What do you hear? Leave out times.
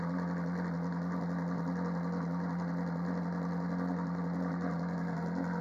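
Ferrari 458 Challenge's 4.5-litre flat-plane V8 idling steadily, heard close at the exhaust tips.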